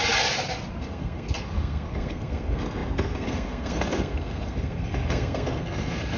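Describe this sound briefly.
Outdoor city street ambience: a steady low rumble of distant traffic with a few faint knocks and steps.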